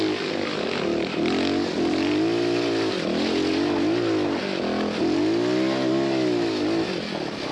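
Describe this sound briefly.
Trials motorcycle engine blipped and revved again and again.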